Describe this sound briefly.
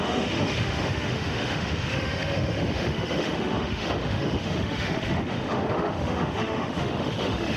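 Steady rushing road noise from a moving vehicle: wind, tyre and engine rumble blended together.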